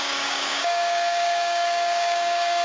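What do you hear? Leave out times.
Electric wood router running at speed and cutting into lumber: a steady high whine over a rushing noise of chips.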